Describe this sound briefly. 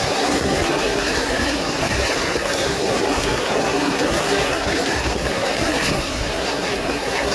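Small waves washing and foaming over a rocky shore, a steady surf wash, with wind buffeting the microphone.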